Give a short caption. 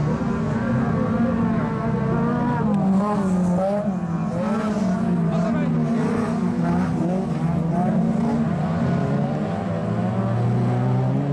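Several standard-class autocross cars racing together on a dirt track.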